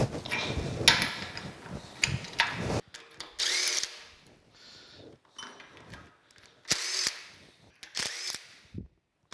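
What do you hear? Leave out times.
Cordless power driver with a socket spinning out the bolts of a stoker engine's cast-iron crankshaft end cover: several short bursts.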